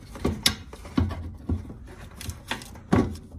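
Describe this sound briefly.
A fuel pump assembly being fitted back into a 1995 Honda Civic's fuel tank by hand, its metal mounting plate knocking, clicking and scraping against the tank opening in irregular strokes.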